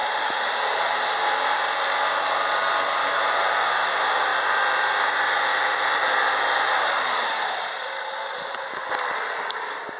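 Chevrolet Aveo's F16D4 1.6-litre 16-valve petrol four-cylinder held at raised revs, steady for about seven seconds, then the revs fall back toward idle.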